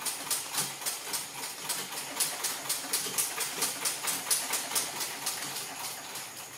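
Sewing machine running, faint and fast: an even, rapid clicking of stitches that fades out near the end.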